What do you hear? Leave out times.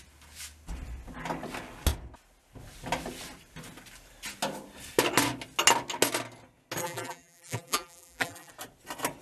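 Ball-peen hammer tapping on bent metal at the parking brake lever opening in the cab floor, straightening it.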